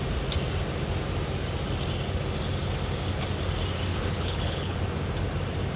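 Steady low rumble of distant heavy machinery, with a few faint short high ticks scattered through it.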